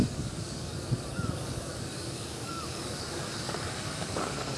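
A loud low rumble cuts off just after the start, leaving a faint steady outdoor hiss. A few short high chirps sound over it.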